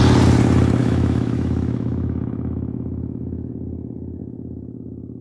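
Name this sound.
motorcycle engine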